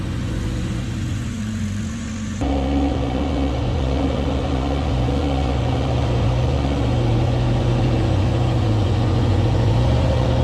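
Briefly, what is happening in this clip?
Truck-mounted forklift's engine running steadily while it drives with a stack of lumber on its forks.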